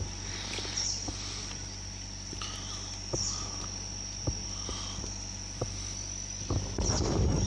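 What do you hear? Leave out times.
Insects keep up a continuous high-pitched drone.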